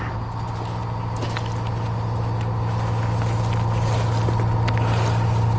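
A vehicle engine idling, most likely a fire engine's, a steady low drone that grows slightly louder. It opens with a brief sharp click and has faint scattered clicks of coal being handled.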